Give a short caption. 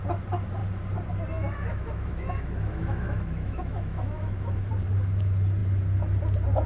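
Flock of light Brahma chickens clucking and giving short calls here and there.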